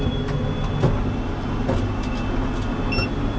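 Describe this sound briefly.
Farm machine's diesel engine idling steadily, with scattered light metallic clanks and knocks as equipment is hitched up.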